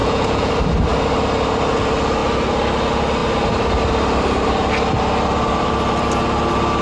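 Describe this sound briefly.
A vehicle engine idling with a steady hum.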